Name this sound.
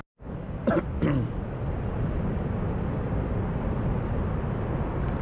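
ambient noise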